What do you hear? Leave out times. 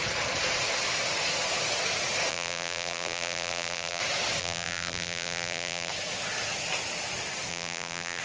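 Steady outdoor background hiss with a few faint bird calls.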